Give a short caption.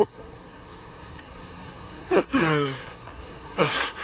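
An elderly man sobbing in grief.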